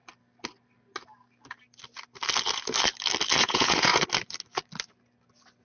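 Hockey trading cards being handled and flipped through: a few light clicks, then about three seconds of dense crinkly rustling and snapping.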